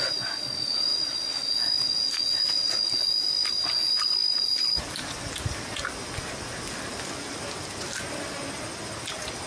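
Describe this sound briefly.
Someone eating grilled beef ribs by hand: scattered sharp clicks of chewing and tearing meat.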